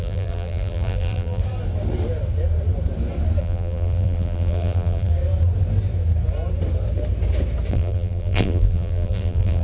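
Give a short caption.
A 1979 Volkswagen Golf GTI's four-cylinder engine idling as a steady low rumble, heard from inside the car's cabin, with people talking around it.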